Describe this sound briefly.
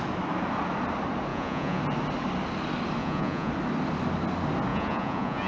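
Steady street traffic noise coming in through an open window.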